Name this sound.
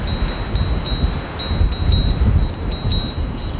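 wind chime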